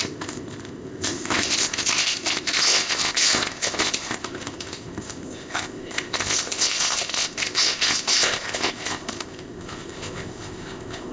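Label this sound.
card pack wrapper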